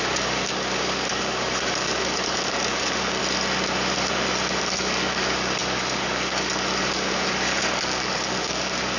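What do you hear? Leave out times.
Electric arc welding: a steady crackling hiss from the arc, with a low steady hum underneath.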